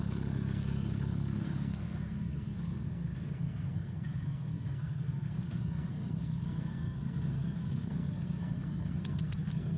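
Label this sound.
vehicle engine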